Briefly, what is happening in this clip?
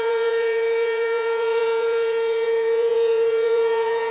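ACA P-15 single-horn rotating civil-defense siren sounding one steady tone at full speed. Its loudness swells and fades as the horn turns toward and away.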